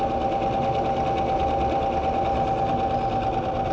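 Electric sewing machine running steadily as it stitches fabric: a constant motor whine with a fast, even ticking of the needle.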